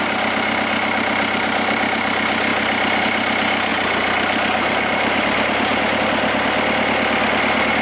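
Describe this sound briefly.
Farm tractor's diesel engine running steadily at an even speed, heard up close from the driver's seat.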